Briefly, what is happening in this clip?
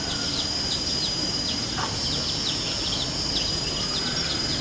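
Outdoor ambience of birds chirping rapidly in many short, high, falling notes over a steady high insect drone and a faint hiss.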